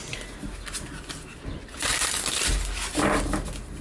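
A deck of tarot cards shuffled by hand, the cards rubbing and flicking against each other, with a louder burst of shuffling about two seconds in.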